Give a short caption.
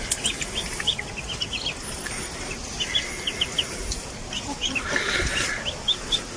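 Muscovy ducklings peeping: many short, high peeps in quick runs.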